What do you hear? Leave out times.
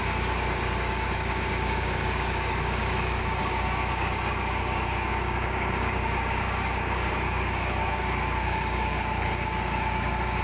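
Massey Ferguson tractor's diesel engine running steadily at about 1300 rpm, driving a wheat thresher through the PTO shaft. The engine drone holds even throughout.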